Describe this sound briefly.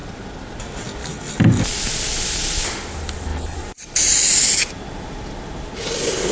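Aerosol cleaner sprayed in short hisses. A knock comes first.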